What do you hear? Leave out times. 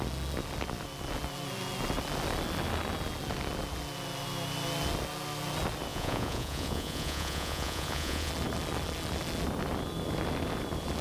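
DJI Phantom 2 quadcopter's electric motors and propellers, heard from the GoPro mounted on the drone: a loud steady buzz with a high whine.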